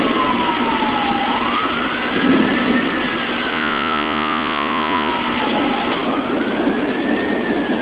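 Emergency vehicle siren on a slow wail. Its pitch twice rises quickly and then sinks slowly over about three seconds.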